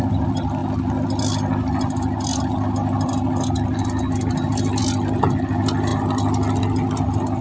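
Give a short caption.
Small boat's motor running steadily with an even low hum.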